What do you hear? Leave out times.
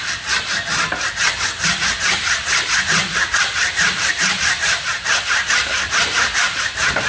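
Hand saw cutting through a wooden stanchion of the bulwark in quick, even strokes, trimming it to length.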